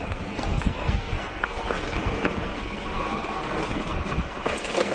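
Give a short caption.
Mountain bike rolling fast down a loose, rocky trail: wind rumbling on the microphone together with tyre noise on gravel and stones, and frequent clatters and knocks as the bike hits rocks.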